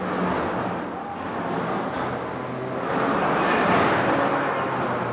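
Featherweight combat robots' electric motors whirring as the robots push against each other, over the chatter of a crowd. The noise swells from about two and a half seconds in.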